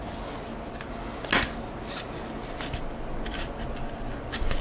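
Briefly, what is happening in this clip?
A cardboard trading card being slid into a semi-rigid plastic card holder by gloved hands: faint rustling with a few sharp clicks.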